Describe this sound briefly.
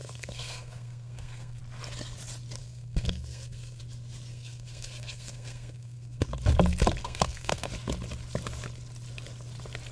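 Gym chalk soaked in water being crushed and crumbled by hand: a dense run of small wet crackles and crunches.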